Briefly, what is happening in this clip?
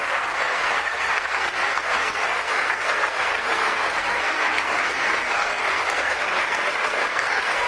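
Large crowd applauding steadily with dense, continuous clapping.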